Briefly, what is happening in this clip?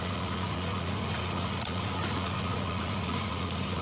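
Aquarium equipment running.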